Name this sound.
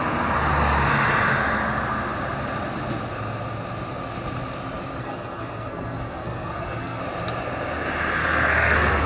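ambient noise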